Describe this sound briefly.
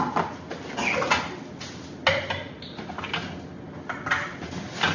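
Kitchen dishes and utensils clattering.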